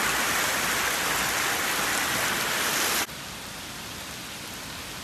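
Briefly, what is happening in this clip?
Flash floodwater rushing and heavy rain falling.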